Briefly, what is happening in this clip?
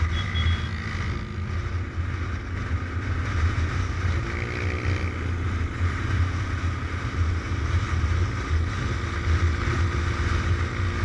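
Kawasaki motorcycle riding at road speed, its engine running steadily under heavy wind rumble on the bike-mounted camera's microphone.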